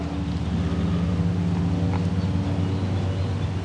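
An engine or motor running steadily with an even, unchanging hum.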